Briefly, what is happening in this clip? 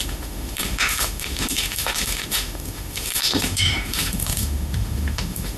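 Clear plastic piping bag crinkling as it is squeezed to empty foam beads into a glass bowl, with light scattered clicks of the beads.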